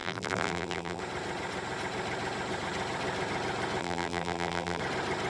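Tractor engine idling steadily, a low, even, continuous run.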